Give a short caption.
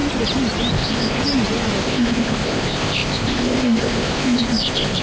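Birdsong ambience.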